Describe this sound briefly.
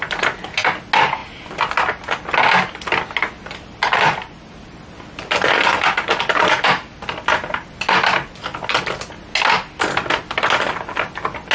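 Plastic lip gloss tubes and lip product packages clicking and clacking against each other and against clear plastic organizer trays as they are picked up and set down by hand. The clicks come irregularly, in quick runs with short pauses.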